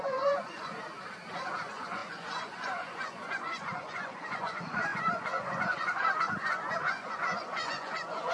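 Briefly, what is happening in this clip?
A large flock of Canada geese honking, many calls overlapping without a break.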